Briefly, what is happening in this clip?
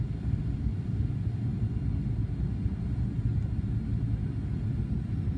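Cabin noise of a Boeing 737-800 descending on approach, heard from a window seat over the wing: a steady low rumble of its CFM56-7B engines and airflow, with a faint steady high whine above it.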